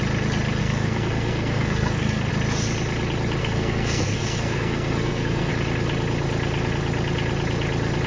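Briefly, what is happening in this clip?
Kubota compact tractor's diesel engine running steadily.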